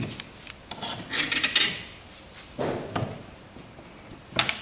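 Outrigger crossbars of a Hobie Adventure Island kayak being handled: a few short scrapes and rubs of the tubing against the hull fittings, with the sharpest knock near the end.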